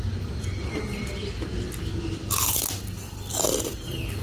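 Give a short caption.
Close-up crunching and chewing of a crispy white cracker being bitten.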